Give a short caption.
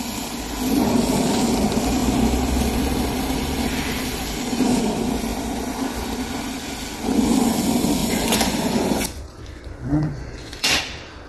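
Gas brazing torch flame burning steadily on a gas hose fitting held in a vise. The noise swells and eases a few times.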